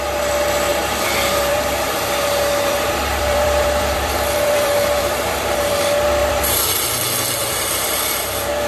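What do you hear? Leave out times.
A wood lathe running while a hand-held turning chisel cuts into a spinning wooden sofa leg. The tool scrapes steadily on the wood over a constant hum from the machine.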